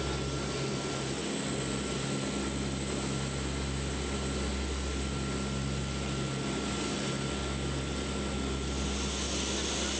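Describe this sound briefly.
Propeller engines of a turboprop military transport aircraft droning steadily in flight, heard from inside its cargo hold: a loud, unbroken engine and airflow noise with a constant low hum.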